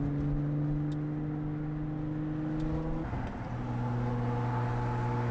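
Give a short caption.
Nissan GT-R R35's twin-turbo V6 heard from inside the cabin while driving.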